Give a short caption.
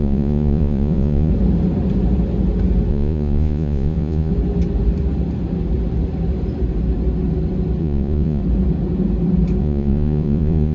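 Steady rumble and hum of an Airbus A320's engines and airframe heard from inside the passenger cabin while the jet taxis, with a faint steady tone over the rumble and no rise to take-off thrust.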